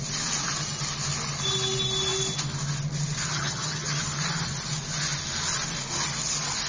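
Wet squelching and plastic rustling as a gloved hand kneads raw chicken pieces in marinade in a steel bowl, over a steady low hum.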